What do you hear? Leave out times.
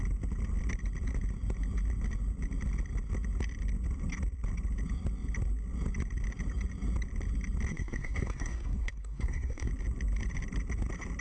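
Wind rumble on the microphone and the rattle and jolting of a mountain bike riding fast down a dirt singletrack trail, loud and continuous, with many small knocks.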